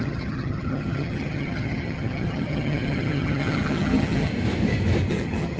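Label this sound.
freight train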